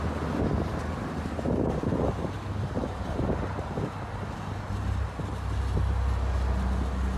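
Steady low machine hum with wind noise on the microphone, loudest in a short gust about a second in.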